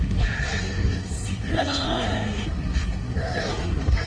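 Leashed dogs reacting to each other with three drawn-out yelping, whining barks that rise and then fall in pitch, the longest one sliding down for about a second; dog-to-dog reactivity.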